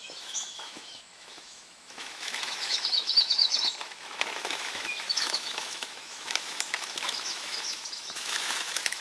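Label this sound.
dry leaves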